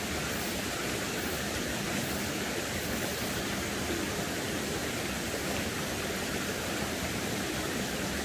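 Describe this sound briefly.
Shallow mountain stream running over rocks, a steady rush of water.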